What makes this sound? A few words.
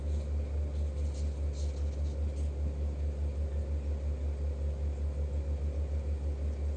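machine hum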